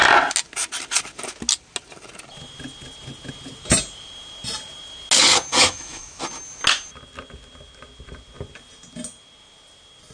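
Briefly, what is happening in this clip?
A screwdriver working the screw out of a brass hinge on a nautical clock's bezel: scattered small metallic clicks and scrapes, with four louder clanks of metal on brass spread through the stretch.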